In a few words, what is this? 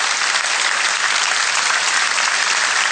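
audience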